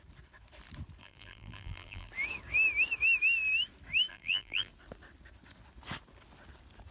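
A dog whining in excitement while digging at a rodent burrow: a high, wavering whine lasting a second and a half, then three short rising yelps. Paws scrape and clods of dry dirt click and patter throughout, with one sharper knock near the end.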